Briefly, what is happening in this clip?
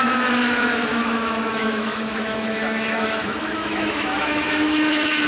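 IndyCar race cars' twin-turbo V6 engines running at speed as cars pass one after another, their pitch rising and falling with throttle and gear changes.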